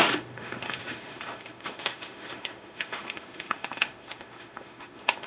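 Plastic film wrap on a tray of ground pork crinkling and rustling as it is pulled off, with a loud rustle right at the start and scattered small crackles after.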